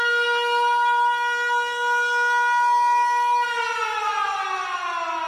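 A loud, steady, siren-like tone that slowly falls in pitch from about three and a half seconds in, like a siren winding down.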